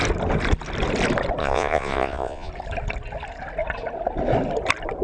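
Water gurgling and sloshing around a camera held underwater, muffled and bubbly, with many small sharp splashes and clicks.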